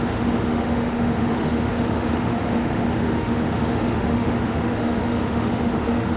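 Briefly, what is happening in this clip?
KiHa E130-500 series diesel railcar's engine running with a steady drone as the train rolls slowly in toward the platform.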